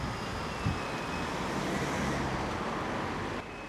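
Street ambience: steady road-traffic noise with a low vehicle engine hum, falling away a little just before the end.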